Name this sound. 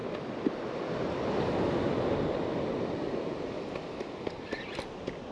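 surf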